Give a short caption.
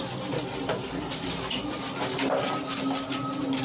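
Stretched painting canvases being handled and stacked: scattered knocks, taps and light clatter of wooden frames.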